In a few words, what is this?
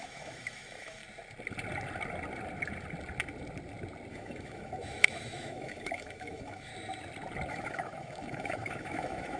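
scuba bubbles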